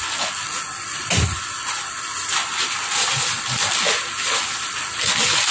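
Plastic mailer bag rustling and crinkling as it is handled and opened, with one sharp snap about one and a half seconds in and a louder burst of crinkling near the end.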